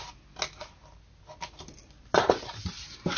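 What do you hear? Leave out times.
Small craft scissors snipping through scored cardstock: a string of short, crisp snips at an uneven pace, as squares are cut out of a paper box's fold tabs.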